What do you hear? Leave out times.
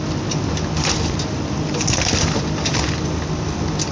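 Caged zebra dove shifting on its perch.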